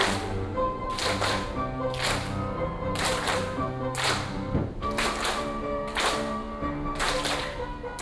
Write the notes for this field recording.
Students Choir, Vocal exercises